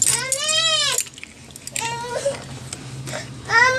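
A cat meowing: a long meow that rises then falls in pitch, a short one about two seconds in, and another long one starting near the end. A few light clicks near the start.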